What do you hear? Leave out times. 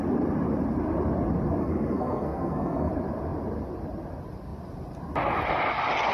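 Jet noise from a formation of Blue Angels F/A-18 Hornets flying overhead: a loud, steady rumble.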